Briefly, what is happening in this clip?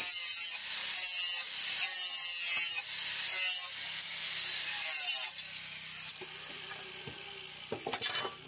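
Angle grinder with an abrasive flap disc grinding a steel billhook blade.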